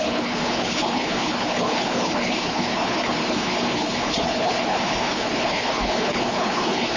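Kitchen knife cutting raw meat away from a pig's head: soft wet squishing with a few light sharp clicks, over a steady background hum.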